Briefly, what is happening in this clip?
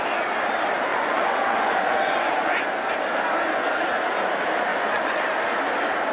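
Steady din of a large stadium crowd, a dense mass of many voices with no single one standing out.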